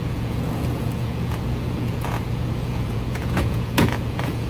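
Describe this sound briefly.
Scattered light clicks and knocks of a wooden dashboard gauge panel and its gauges being handled and pressed into place.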